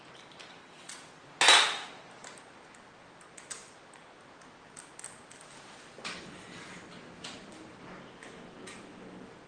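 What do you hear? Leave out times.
Small metallic clicks and clinks of a steel bicycle chain and chain-breaker tool being worked by hand.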